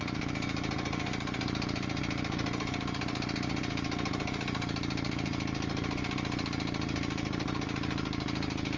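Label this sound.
drill rig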